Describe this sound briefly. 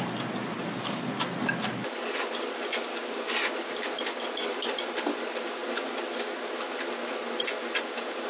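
Wooden chopsticks tapping and scraping on a ceramic plate in many short clicks while someone eats the last of the noodles, with a few louder breaths or slurps.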